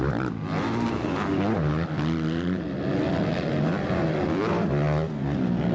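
Motocross dirt-bike engines revving, their pitch rising and falling over and over as the throttle opens and closes through the corner, with more than one engine heard at once.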